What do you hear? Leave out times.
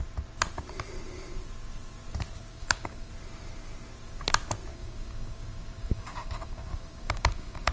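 Scattered, irregular clicks of computer input at a desk, some sharper than others, over a steady faint electrical hum and a low rumble.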